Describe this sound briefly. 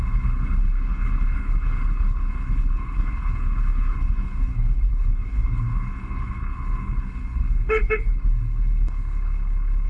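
Motor vehicle running steadily with a strong low hum.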